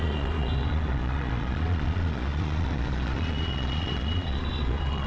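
Busy street traffic: a steady low engine rumble of idling and passing motor vehicles, among them three-wheeled CNG auto-rickshaws, with a few short high tones from about three and a half seconds in.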